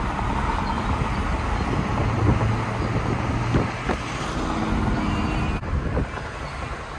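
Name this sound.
car engine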